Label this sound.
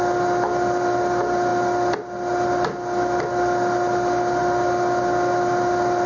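table saw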